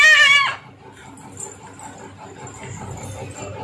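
A toddler's loud, high-pitched drawn-out vocalization that breaks off abruptly under a second in, followed by faint low sounds.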